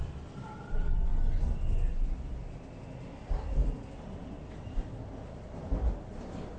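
Toronto TTC subway train running through the tunnel, heard from inside the car: a steady low rumble that swells into heavy low surges a few times.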